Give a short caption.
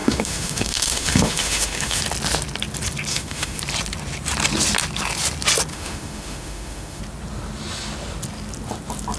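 Close-miked eating sounds.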